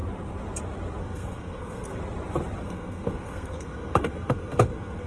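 Steady low hum inside a car, with three sharp clicks close together a little before the end.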